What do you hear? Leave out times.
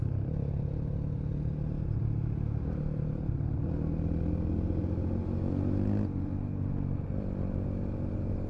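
Dirt bike engine running under way, its pitch rising and falling several times with throttle and gear changes.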